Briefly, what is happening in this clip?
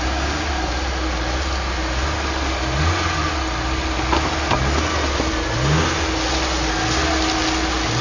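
Lada Niva engine working hard as the car crawls through mud and ruts, its revs rising in short pushes again and again. A couple of sharp knocks come through.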